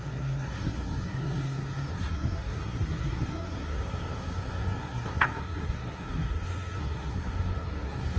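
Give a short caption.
Case CX210 long-reach excavator's diesel engine running steadily while the repaired dipper arm is raised and swung.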